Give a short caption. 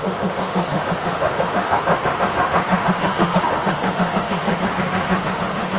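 Steam locomotive heard from a distance, its exhaust beating in a steady rhythm as it works away from a standing start. A few faint high chirps sound over it.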